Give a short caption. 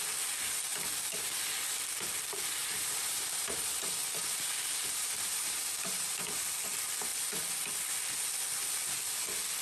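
Napa cabbage and chicken sizzling in a hot nonstick frying pan, stirred with a wooden spatula that knocks and scrapes against the pan.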